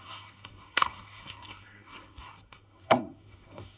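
Cardboard model box and its foam-and-plastic inner tray being handled and worked loose, with two knocks about two seconds apart, the second louder and hollower.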